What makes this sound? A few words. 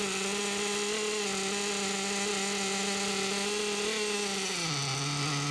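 nitro engine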